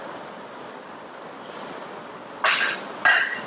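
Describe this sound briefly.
Sharp metallic clanks of gym equipment.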